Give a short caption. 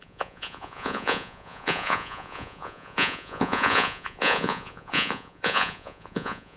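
A person chewing and crunching mouthfuls of spicy mixed-seafood papaya salad, in irregular crunches.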